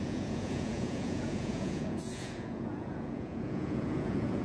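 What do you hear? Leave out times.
A passenger train running steadily along a station platform: a continuous rumble of coaches and a locomotive passing, with a few sharp clanks.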